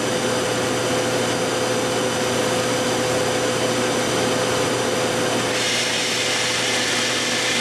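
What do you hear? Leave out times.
A 40 hp Monarch Series 90 lathe running steadily, turning a long pipe test bar while taking a pass along it, with a constant hum and tone.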